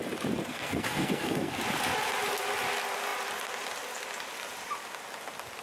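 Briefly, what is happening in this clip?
Pack of mountain bikes racing past on tarmac.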